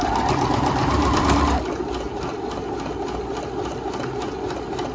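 Sewing machine running a basting stitch along a seam, the needle ticking rapidly and evenly. It runs louder for the first two seconds or so, then carries on at a steady, slightly quieter pace.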